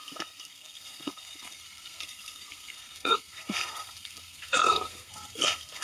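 A man swallowing a drink in a few faint gulps, then burping several times, the loudest burp about four and a half seconds in.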